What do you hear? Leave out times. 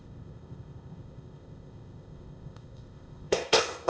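Groove-joint pliers picked up off a whiteboard.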